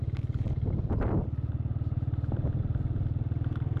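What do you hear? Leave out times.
Motorcycle engine running steadily while the bike is ridden at low speed, heard from on the bike.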